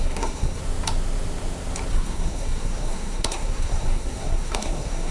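Computer mouse clicking: about six sharp, irregularly spaced clicks over a faint steady low hum.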